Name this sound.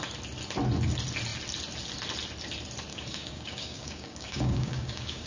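frying food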